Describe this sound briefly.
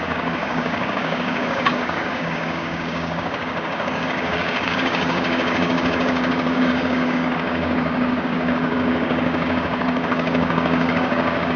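Bell 206L-1 LongRanger II helicopter, its Allison 250-C28 turboshaft and rotor running loud and steady while it hovers low over the ground, with a thin high whine.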